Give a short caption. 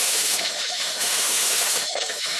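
Hissing spray that starts and stops repeatedly.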